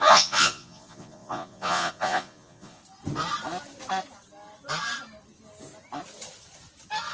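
A series of short honking animal calls, about one every second, the loudest pair near the start.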